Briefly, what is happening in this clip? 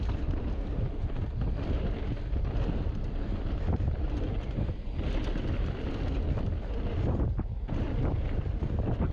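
Wind buffeting the microphone over the rumble of mountain bike tyres on a rough trail, with frequent rattles and knocks as the bike runs over bumps.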